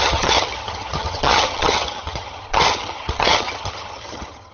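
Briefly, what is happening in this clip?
Handgun shots from several shooters firing at once, irregular single shots and quick strings that sometimes overlap.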